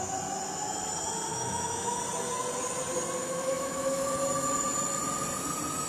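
Electric-motor whine, several high tones climbing slowly and steadily in pitch together over a steady rushing noise, with a slight swell about five seconds in.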